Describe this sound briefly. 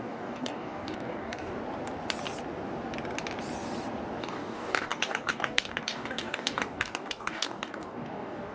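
Aerosol spray can laying a clear finish onto a carved stone pipe in short hisses.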